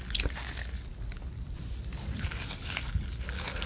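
Wet, sauce-soaked kimchi cabbage being squeezed and torn by a gloved hand in a glass bowl: moist squelching with many small scattered clicks over a low hum.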